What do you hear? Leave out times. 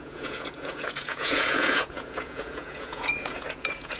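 Eating sounds close to the microphone: two short noisy bursts of biting and eating.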